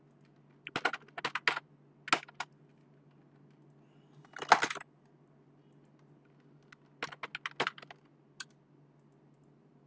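Computer keyboard typing in short bursts of keystrokes with pauses between them, the densest and loudest burst about four and a half seconds in. A faint steady low hum lies underneath.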